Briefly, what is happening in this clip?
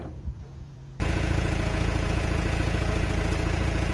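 A few light knocks and clatter.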